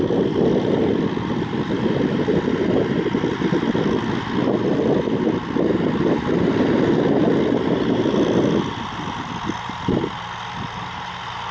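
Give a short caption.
Kubota M6040SU tractor's diesel engine running steadily while pulling a cultivator through dry soil.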